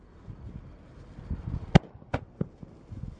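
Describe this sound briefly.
Red strobing-comet Roman candle firing: a run of sharp pops and bangs.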